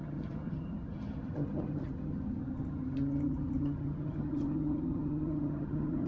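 Siemens Combino C1 tram running on its rails: a steady low rumble with the whine of its electric traction drive, which rises in pitch about one and a half seconds in as the tram gathers speed and then holds. Light clicks and rattles come and go.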